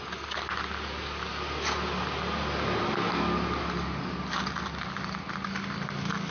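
Light footsteps on a gravel path, with scattered small clicks over a faint steady low hum.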